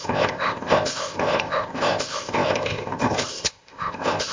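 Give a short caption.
1898 Deutz H4.3 petroleum (kerosene) stationary engine running, its valve gear and linkages clattering in a quick, steady rhythm, broken by four brief gaps.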